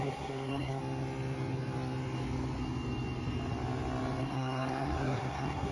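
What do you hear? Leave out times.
A motor vehicle's engine running loud and close at a steady speed, its pitch holding level.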